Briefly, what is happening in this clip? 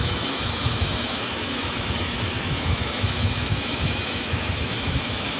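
Bench-mounted glassworking torch burning with a steady hiss while a borosilicate glass sculpture is heated in its flame, with a low, uneven rumble under the hiss.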